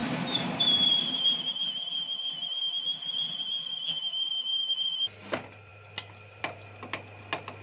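A metal lathe cutting a steel propeller-shaft yoke, the tool squealing on the turning metal with one steady high-pitched tone over the machine's running noise. The squeal cuts off suddenly about five seconds in, leaving a low hum and a run of light clicks.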